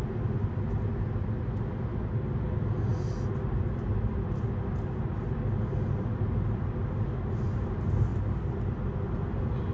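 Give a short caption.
Steady low rumble of a Toyota car driving at highway speed, heard from inside the cabin: tyre and engine road noise.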